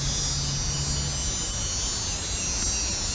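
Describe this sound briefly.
Dense, steady chorus of tropical forest insects buzzing high, with short repeated chirping trills from a few insects a little lower in pitch.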